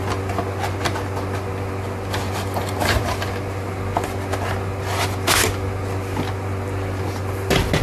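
A plastic VHS cassette and its cardboard slipcover being handled, with rustling and scraping as the tape and sleeve slide together. Two louder scrapes come about five and a half and eight seconds in, over a steady low hum.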